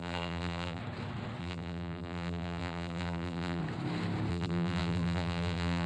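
Thin plastic cling wrap rustling and crinkling as it is peeled off a wrapped rice cake by hand, over a steady background noise. A low hum comes in about four seconds in.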